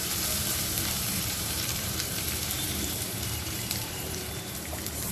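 Whole spices and cumin seeds sizzling in hot oil in a kadai, with a steady hiss: the tempering (phoron) is frying.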